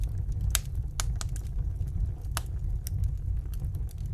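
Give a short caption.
Wood fire crackling, with irregular sharp pops over a steady low rumble.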